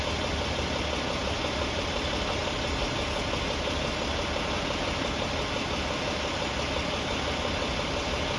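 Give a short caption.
Heavy truck engine idling steadily, a constant low hum with no change in speed.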